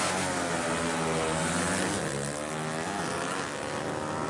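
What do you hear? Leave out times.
Drag-racing motorcycle engines running loud and rough.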